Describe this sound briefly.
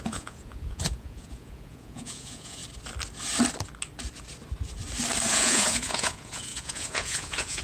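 Plastic and cardboard packaging being handled: plastic wrap crinkling and rustling.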